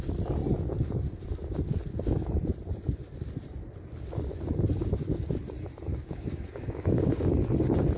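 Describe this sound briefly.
Wind rumbling on the microphone.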